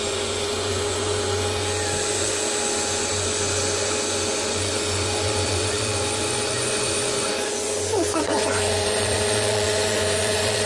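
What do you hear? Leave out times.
Hot-air rework heat gun switched on.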